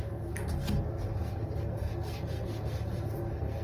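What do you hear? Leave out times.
Wet sponge pressed and worked against the bottom of a stainless-steel sink in soapy liquid.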